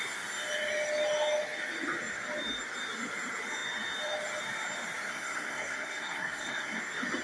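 Electric stick vacuum cleaner running steadily, its floor nozzle pushed over a hardwood floor.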